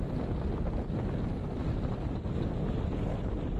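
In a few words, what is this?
wind noise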